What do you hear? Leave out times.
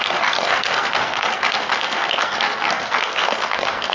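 Audience applauding.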